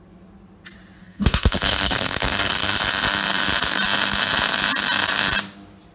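Wire-feed (MIG) welder's arc crackling steadily for about four seconds as a weld is run on metal parts, preceded by a brief hiss about a second in and cutting off suddenly when the trigger is released.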